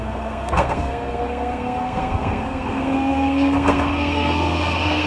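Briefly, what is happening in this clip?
Interior running sound of a JR 205-series electric train gathering speed. The traction motor and gear whine rises steadily in pitch over a steady rumble, with a few sharp clacks from the wheels on the track.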